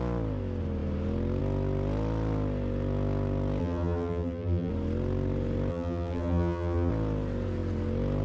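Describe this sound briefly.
UTV engine running hard on the dunes.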